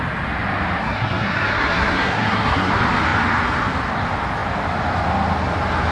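Steady outdoor background noise, like a hiss with a low rumble under it, that swells and eases twice.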